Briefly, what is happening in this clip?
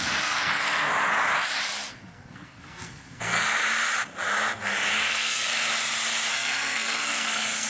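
A 2017 Arctic Cat King Cat snowmobile's turbocharged four-stroke three-cylinder engine revs hard under load in deep powder. Its pitch swoops up and down again and again with the throttle, over a loud rushing hiss. The sound drops away suddenly several times.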